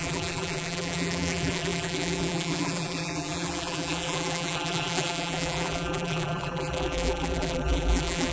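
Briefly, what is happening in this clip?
Tractor diesel engines running steadily under load while hauling heavily laden trolleys along a muddy track.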